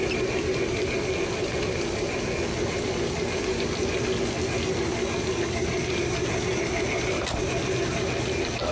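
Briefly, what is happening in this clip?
Bachmann three-truck Shay large-scale model steam locomotive running along the track: a steady mechanical drone from its motor and gearing.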